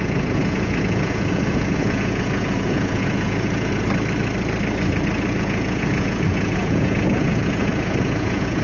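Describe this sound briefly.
Small fishing boat's engine idling steadily.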